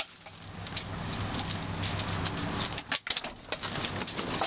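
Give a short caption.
Plastic bags, paper cement-mix sacks and loose trash rustling and crinkling as gloved hands dig through a dumpster: irregular crackles and scrapes throughout, with short pauses.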